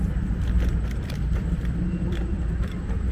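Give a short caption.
Steady low rumble of an electric scooter riding along a paved path: the noise of the moving ride.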